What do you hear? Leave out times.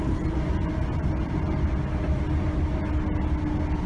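Class 321 electric multiple unit running between stations: a steady low rumble of the train in motion.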